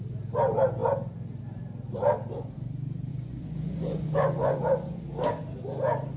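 A dog barking, about ten short barks in bunches: three about half a second in, one near the middle, and a quicker run of six in the second half. A steady low hum runs underneath.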